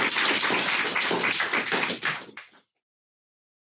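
A small audience applauding with dense, irregular hand claps that cut off suddenly a little under three seconds in.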